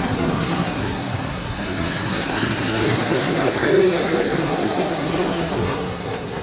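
Steady engine noise of a motor vehicle running nearby, swelling slowly to its loudest about halfway through and easing off again.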